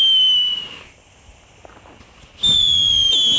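Small F1 whistling fireworks (Heuler) going off. First comes a loud, high whistle that sinks slowly in pitch and lasts about a second. After a short pause a longer whistle starts, and a second whistle overlaps it shortly afterwards.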